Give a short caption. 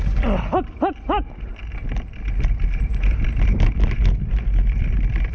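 Dog scooter pulled by two greyster sled dogs, rolling fast over a bumpy dirt woodland trail: a steady rumble of wheels and wind with knocks and rattles over the bumps.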